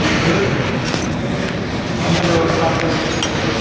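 A few light metallic clicks as a ratchet is handled and fitted onto a truck clutch's adjusting bolt, over steady background noise.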